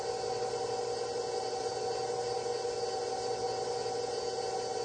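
Electric stand mixer running steadily at low speed, its motor humming with a steady whine as the paddle mixes flour into cookie dough in a glass bowl.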